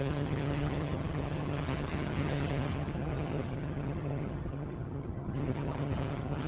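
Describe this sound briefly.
Fireworks fired from a skyscraper bursting overhead.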